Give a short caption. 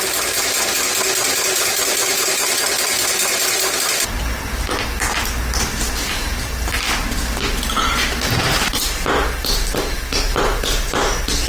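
Industrial sewing machine stitching a strap.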